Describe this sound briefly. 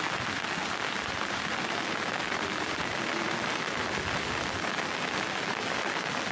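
Steady rain.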